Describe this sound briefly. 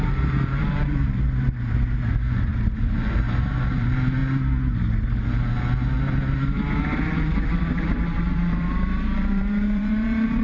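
IAME X30 125cc two-stroke kart engine heard onboard at racing speed, its pitch climbing steadily as the kart accelerates and dropping sharply when it slows for corners.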